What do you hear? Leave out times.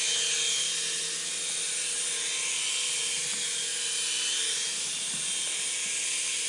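The small electric motors and spinning rotors of a 3.5-channel toy RC helicopter, whining steadily.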